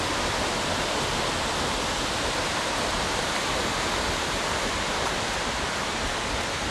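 Steady rushing of a large waterfall in heavy monsoon flow, Abbey Falls, heard through the forest.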